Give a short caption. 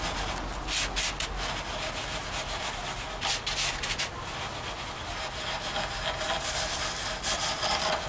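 A wooden stick scraped over wet pumice concrete, dragged round to shape the dome: a continuous gritty scraping.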